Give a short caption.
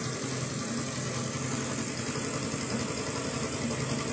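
Small double-acting two-cylinder model marine steam engine running fast and steady, with a rapid, even beat.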